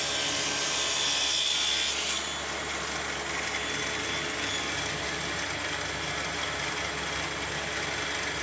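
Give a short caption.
Table saw running, its blade cutting a walnut board several times as the crosscut sled is pushed through, the cutting noise rising over the steady motor hum with each pass.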